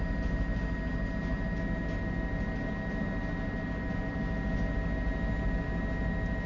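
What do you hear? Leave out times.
Helicopter noise heard from aboard the aircraft: a steady low rumble with a constant high whine, unchanging throughout.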